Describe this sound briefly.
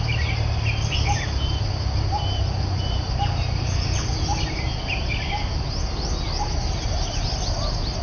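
Outdoor birdsong from several birds: many short chirps and whistles, with a steady high-pitched drone underneath.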